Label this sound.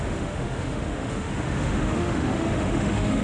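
traffic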